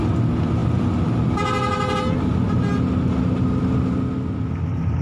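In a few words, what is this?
bus engine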